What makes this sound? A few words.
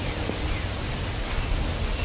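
bird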